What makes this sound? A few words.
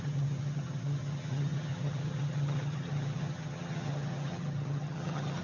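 outboard motor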